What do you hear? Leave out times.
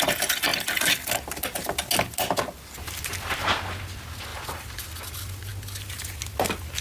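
Steel gears and shafts being handled and fitted into an aluminium engine crankcase: scattered sharp metal clicks and knocks against the case, with quieter handling noise between them.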